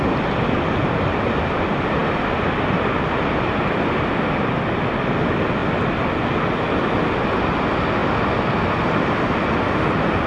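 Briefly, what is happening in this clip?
Small waves washing onto a sandy beach and sandbar, a steady, even rush of surf.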